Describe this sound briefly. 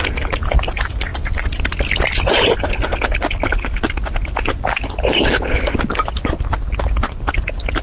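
Close-miked mouth sounds of a person eating dessert: steady chewing.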